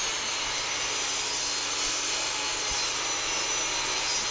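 Table saw cutting a hardwood block, a steady, faint sawing sound.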